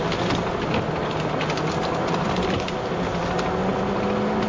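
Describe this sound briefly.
Skid steer engine running hard under load while a toothed rake attachment pushes pine logs and brush.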